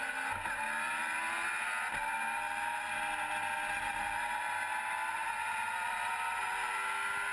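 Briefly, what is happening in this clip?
Onboard sound of a Global GT Light racing car's engine under hard acceleration, its pitch climbing and dropping back at each upshift, over a steady rush of wind and road noise.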